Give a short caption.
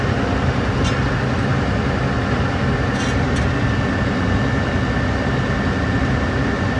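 Tractor engine running steadily, heard from inside the cab, while the front loader sets down a bale.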